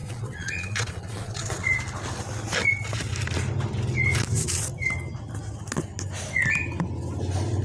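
Close handling noise of a zebra dove (merbuk) held in the hands against the microphone: rustles, sharp knocks and a few wing flaps. Short high chirps from a bird come every second or so, over a steady low hum.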